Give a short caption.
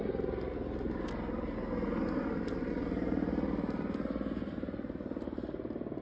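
Road traffic on a wide multi-lane road: steady tyre and engine noise.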